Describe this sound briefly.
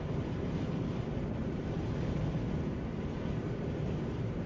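Steady low road and tyre rumble with wind noise inside a car's cabin at motorway speed.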